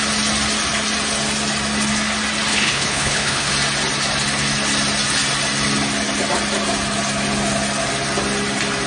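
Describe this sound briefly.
Raw chicken pieces frying in hot oil in a skillet: a quiet, steady sizzle, with a low steady hum underneath.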